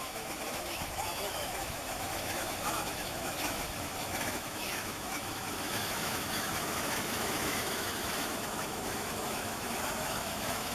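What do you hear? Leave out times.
Vintage electric tram and its trailer cars rolling slowly past on street rails.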